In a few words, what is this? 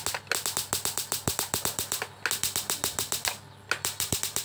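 electric spark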